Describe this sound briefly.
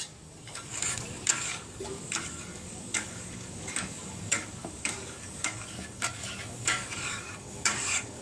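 Takka tak being made: two flat metal spatulas strike and scrape a large iron tawa griddle, chopping and turning offal, which sizzles underneath.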